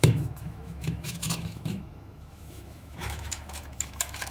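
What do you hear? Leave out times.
Hard plastic toys being handled and turned over in the hands: scattered clicks, taps and light knocks in clusters, with quieter gaps between.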